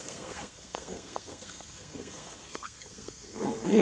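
A faint steady high hiss with small scattered clicks, then a short, loud voiced sound about three and a half seconds in.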